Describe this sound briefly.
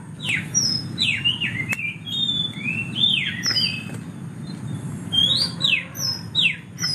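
Songbird singing loudly close by: short whistled phrases of sharply rising and falling notes, one phrase after another with brief pauses.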